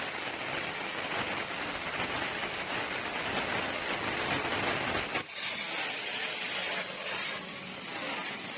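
CNC plasma cutting torch cutting steel plate: a steady, loud hiss. About halfway through the sound breaks off for an instant and carries on with much less low rumble.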